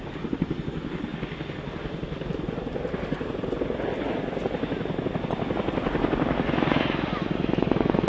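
RAF CH-47 Chinook's twin tandem rotors beating with a rapid, even chop as the helicopter flies past, dipping slightly early on and growing louder again near the end.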